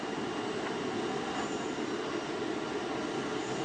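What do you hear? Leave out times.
DCZ70 flatbed oscillating-knife cutting table running, a steady machine drone with a faint high whine.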